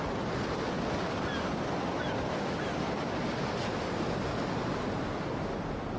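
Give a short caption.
Ocean surf.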